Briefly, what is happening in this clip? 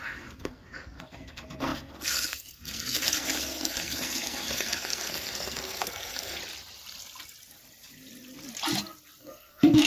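Water poured from a large pot into an aluminium bucket onto a dry feed mix, gushing in several pours with short breaks between them.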